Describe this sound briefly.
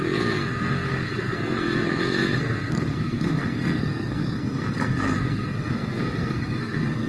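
160cc pit bike's single-cylinder four-stroke engine heard from onboard, revving up and down repeatedly as the rider accelerates and shifts. Its pitch rises and falls throughout.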